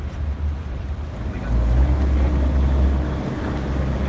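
Outdoor city street noise dominated by a low rumble, which grows louder about one and a half seconds in.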